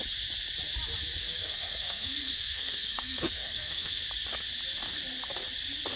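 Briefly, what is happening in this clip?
Steady, shrill chorus of insects in the trees, a continuous high-pitched drone that does not let up.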